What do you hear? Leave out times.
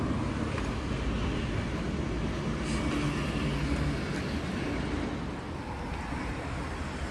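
Steady rumble of road traffic.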